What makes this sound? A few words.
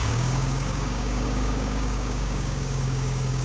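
car engine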